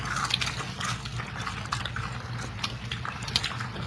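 People eating fries: irregular small clicks and crunches of chewing and handling food, over a steady low hum.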